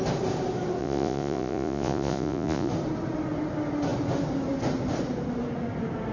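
An Ezh-3 metro train pulls into the station and slows. The whine of its traction motors falls steadily in pitch as it brakes, over a running rumble, and the wheels knock repeatedly on the rail joints.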